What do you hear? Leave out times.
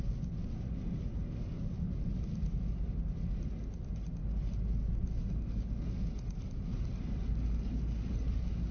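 Steady low rumble of a vehicle being driven, heard inside the cab: engine and tyre noise on a snow-covered road.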